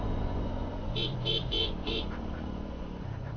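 Motorcycle engine running steadily on the move, with a horn beeped four short times in quick succession a little over half a second in.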